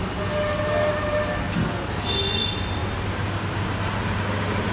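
A steady low rumble of background noise, even in level throughout, with a few faint brief tones over it.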